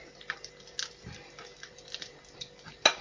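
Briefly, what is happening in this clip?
A metal spoon stirring a thick, sticky cornstarch-and-PVA-glue mass in a glass bowl, with irregular clinks and scrapes of the spoon against the glass. The mass is already setting after heating.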